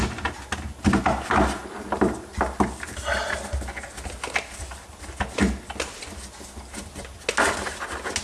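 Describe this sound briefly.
A screw being hand-driven with a Phillips screwdriver to fix a mounting bracket to the wooden side of a sink cabinet: scattered clicks, scrapes and knocks of the tool, screw and hardware at irregular intervals.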